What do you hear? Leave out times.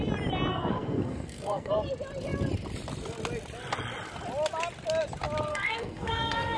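A group of road cyclists setting off: scattered sharp clicks of cleats snapping into pedals and freewheels ticking, with the riders' voices chattering over it.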